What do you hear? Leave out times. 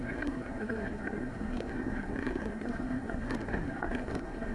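Bicycle rolling along a gravel path: a steady rumble of tyre noise and rattling, with scattered clicks.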